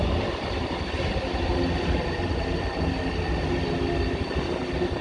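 São Paulo Metro Line 3 fleet H train running past on the rails: a steady rumble of wheels on track with a high whine held over it that grows a little stronger in the second half.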